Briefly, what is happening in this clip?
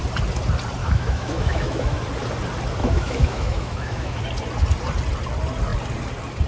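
Swollen river current rushing fast after heavy rain, a steady wash of flowing floodwater, with wind buffeting the microphone as a low, uneven rumble.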